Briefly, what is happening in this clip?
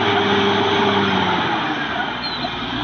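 Caterpillar D6R XL bulldozer's diesel engine running steadily under load as it pushes earth.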